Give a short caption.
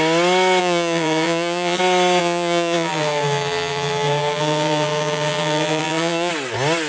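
Husqvarna 395XP two-stroke chainsaw on an Alaskan chainsaw mill running at full throttle while ripping a fir log lengthwise, its pitch wavering a little under the load of the cut.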